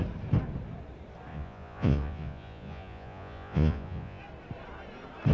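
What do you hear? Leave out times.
Sharp, heavy thuds of a pro-wrestling bout: blows landing and bodies hitting the ring canvas. There are a few early on.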